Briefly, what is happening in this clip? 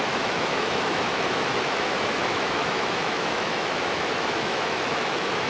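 Kaieteur Falls, a tall waterfall on the Potaro River, making a steady, unbroken rush of falling water.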